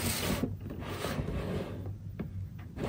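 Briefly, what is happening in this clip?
Cardboard toy box being handled and turned over on a tabletop: soft rubbing and sliding swishes.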